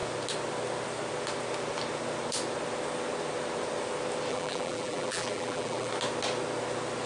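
Scattered light clicks and taps of cardstock and small craft pieces being handled, about seven in all, the sharpest about two and a half seconds in, over a faint steady hum.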